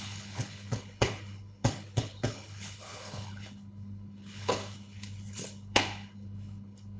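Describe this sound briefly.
Irregular rustles, light knocks and clicks of hands working with food and paper towels on a kitchen counter, over a low steady hum.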